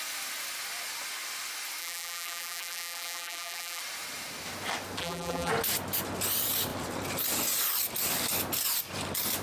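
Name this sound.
parts washer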